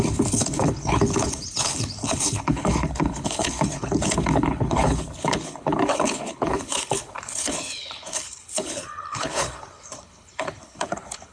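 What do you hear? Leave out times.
Kitchen knife chopping onion on a plastic cutting board, a long run of sharp irregular taps.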